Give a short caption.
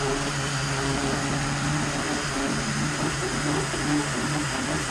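Electric drill running steadily with a fluted rotary file bit, grinding out the centre hole in an old copper coin.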